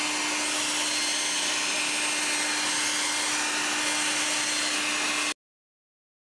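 Conventional handheld hairdryer running steadily, its blowing noise carrying a steady hum. It cuts off abruptly almost five and a half seconds in, leaving dead silence.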